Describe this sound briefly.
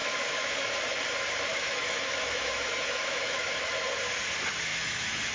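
Vacuum cleaner switched on suddenly and running steadily, a loud hiss with a whine in it, its hose held to the copper pipe to suck down the piston of a model beam engine's cylinder so that it lifts the weighted seesaw.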